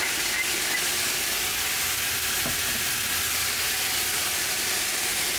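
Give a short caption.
Rabbit pieces searing over high heat in olive oil in a stainless steel braising pot, with a steady high-pitched sizzle.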